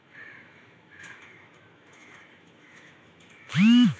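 A crow cawing loudly once near the end: a single hoarse call that rises and then falls in pitch, over a faint quiet background.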